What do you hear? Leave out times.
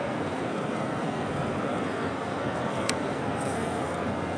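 Steady rush of river water pouring over a low dam, with a few short sharp knocks.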